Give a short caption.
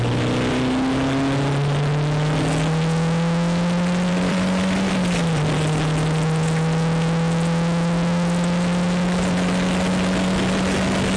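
Single-seater racing car's engine heard onboard at speed.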